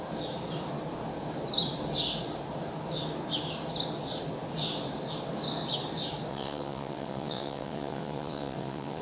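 Small birds chirping, many short high calls a few times a second, over a faint steady low background rumble.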